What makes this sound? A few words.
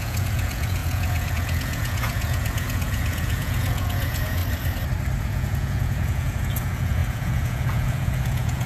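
tractor engine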